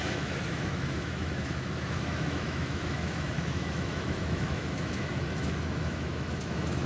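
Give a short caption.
Steady road and engine noise heard from inside a vehicle travelling at highway speed: a constant low rumble with tyre and wind hiss over it.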